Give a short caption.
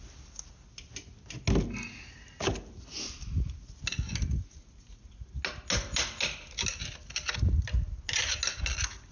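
MAP gas plumbing torch burning with a steady hiss.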